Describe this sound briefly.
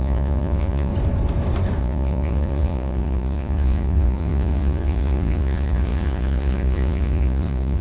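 Cabin noise of an Optare Versa single-deck bus under way: its rear-mounted Mercedes diesel engine running with a deep, steady road rumble and short rattles from the fittings.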